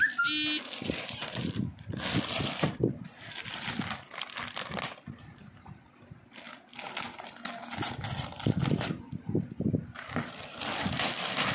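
A thin plastic sleeve crinkling and rustling in irregular bursts as a laptop bag wrapped in it is handled, mixed with cardboard box handling. There is a sharp crackle about five seconds in, and two brief squeaky tones right at the start.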